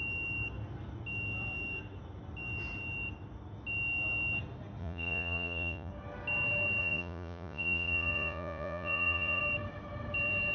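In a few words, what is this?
electrofusion machine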